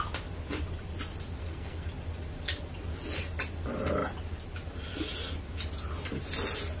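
Eating sounds at the table: wet lip smacks, chewing clicks and a few short slurps as chicken is sucked off the bone and fingers are licked.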